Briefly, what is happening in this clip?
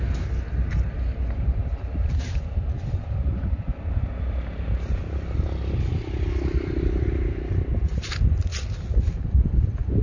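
Train running along the rails with a steady low rumble.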